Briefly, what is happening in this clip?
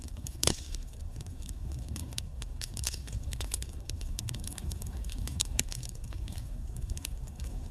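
A fire burning, crackling with frequent irregular sharp pops over a steady low rumble.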